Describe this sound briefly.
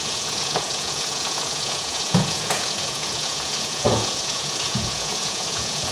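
Chicken pieces deep-frying in hot oil in a pot, a steady sizzle throughout.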